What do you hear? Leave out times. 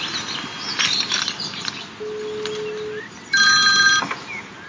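An old rotary telephone ringing in three bursts, the last one short, with birds chirping around and between the rings.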